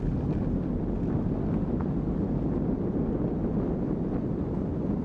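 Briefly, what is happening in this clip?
Car driving along a loose gravel road: steady engine and tyre-on-gravel noise mixed with wind on the microphone.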